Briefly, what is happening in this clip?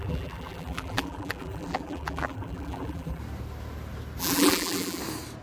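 A 'butterfly' firecracker burning: a steady hiss with a few sharp crackles.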